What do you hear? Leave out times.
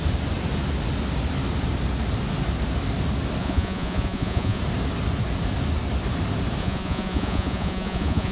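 Fans of running rack servers and data-centre cooling: a steady, very loud rushing hiss with a low hum underneath.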